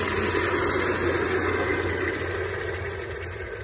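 Canned mackerel and its sauce poured into a pot of hot sautéed onion and garlic, sizzling in the hot oil. The sizzle is loudest at the start and fades gradually as the pot cools.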